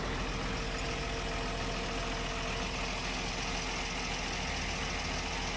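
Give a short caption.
An engine idling steadily, unseen, with an even, unchanging running sound.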